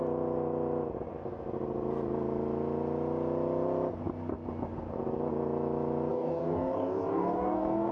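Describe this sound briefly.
Yamaha R1's inline-four engine through an Akrapovic full-system exhaust under riding load. The pitch climbs under acceleration and drops sharply at each gear change, several times over.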